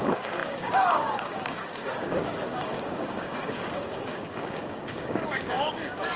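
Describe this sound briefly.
Scattered shouts from players and spectators at a ballfield over a steady outdoor murmur.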